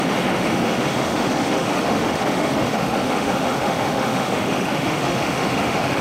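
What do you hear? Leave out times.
Steady background noise: a continuous low hum with hiss, unchanging throughout.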